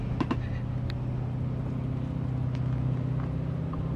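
Small boat outboard motor idling with a steady low hum, with a few sharp knocks about half a second and a second in.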